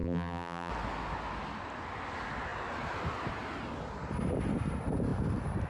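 Road traffic going by: a steady rush of passing vehicle noise, with wind buffeting the phone's microphone in low gusts at the start and again near the end.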